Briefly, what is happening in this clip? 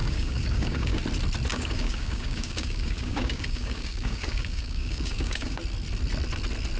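Riding noise from a Santa Cruz Nomad mountain bike descending a dirt trail: a steady low rumble of wind and tyres on the camera microphone, with frequent sharp clacks and rattles from the bike over rough ground.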